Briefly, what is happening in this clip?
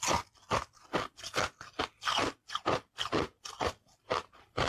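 Crushed ice being chewed close to the microphone.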